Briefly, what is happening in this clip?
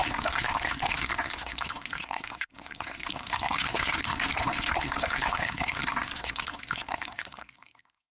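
Running water, splashing and pouring, over a faint steady hum. It comes in two stretches.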